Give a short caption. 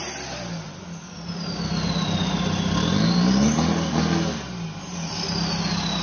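Isuzu D-Max turbodiesel pickup doing a burnout: the engine is held high and revved while the rear tyres spin.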